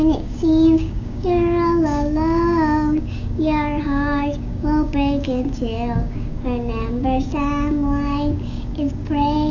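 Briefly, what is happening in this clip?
A young girl singing into a headset microphone, holding each note with short breaks between phrases, over a steady low hum.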